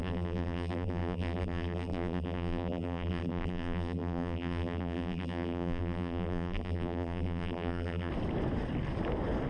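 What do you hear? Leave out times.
Wind rushing over the camera microphone while a mountain bike's tyres rumble along a dirt singletrack, with the bike rattling over the bumps.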